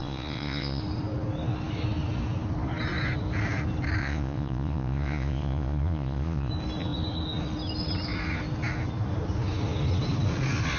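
Short, harsh bird calls, several in small groups, over a steady low rumble and a faint constant hum.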